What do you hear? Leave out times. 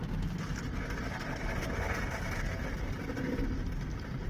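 Automatic tunnel car wash heard from inside the car: rotating brushes scrubbing and water spraying over the windscreen and body, a steady rain-like noise.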